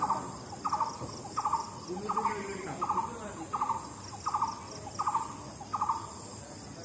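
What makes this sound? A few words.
bird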